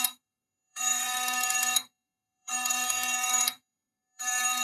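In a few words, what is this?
hard disk drive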